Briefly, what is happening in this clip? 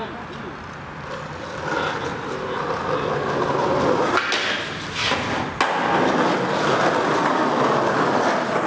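Skateboard wheels rolling over rough asphalt in several long passes, each swelling up and fading away, with a few sharp clacks of the board as it pops or lands.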